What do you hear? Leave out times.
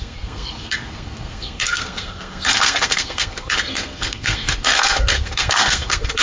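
Male common pheasant's beak pecking at a metal food bowl.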